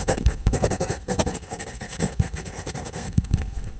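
Pen scratching on paper as lines are drawn, in many short, irregular strokes: busier in the first second and again near the end, sparser in between.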